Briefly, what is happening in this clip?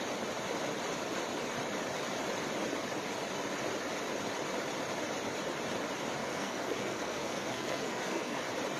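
Water rushing steadily over rocks in a waterfall cascade, an even, unbroken rush.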